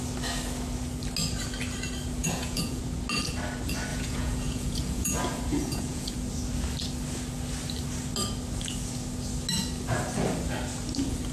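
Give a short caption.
Spoon and fork clinking and scraping against a plate while eating rice: about ten separate sharp clinks at irregular intervals, over a faint steady hum.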